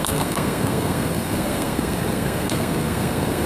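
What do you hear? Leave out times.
Hands handling hair and a small clear elastic band: a few short, sharp clicks.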